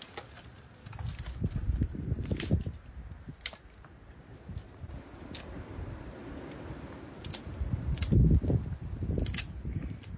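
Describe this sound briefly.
Steady high-pitched insect chorus, cricket-like, with scattered sharp clicks.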